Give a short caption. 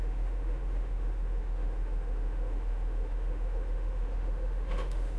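Ford L9000 dump truck's diesel engine running steadily, with a thin steady hum over the rumble.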